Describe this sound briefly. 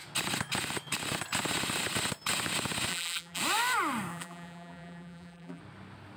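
Impact wrench hammering loose the front pulley (variator) nut on a Yamaha Soul GT scooter's CVT, in several loud bursts with short gaps.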